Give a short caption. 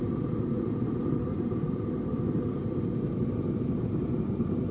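Steady hum and rumble of a running Pit Boss Copperhead vertical pellet smoker, its combustion fan blowing, with a constant faint whine over the low noise.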